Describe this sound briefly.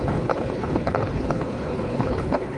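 Diesel railcar running along the line, heard from inside the car.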